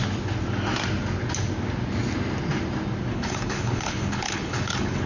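Scattered light clicks from an adjustable torque wrench as its handle is twisted to reset the setting to 35 foot-pounds. There are a few single clicks, then a quicker run of them near the end.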